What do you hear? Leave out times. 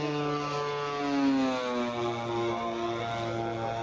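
Twin turboprop engines of a radio-controlled scale model FMA IA 58 Pucará on a low pass.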